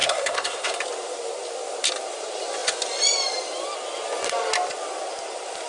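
Metal clicks and knocks as lathe parts are handled and repositioned, with the tailstock and its drill chuck brought up along the bed toward the work: a quick run of clicks at the start, a sharp knock about two seconds in, a short squeak about a second later, and two more knocks near the end.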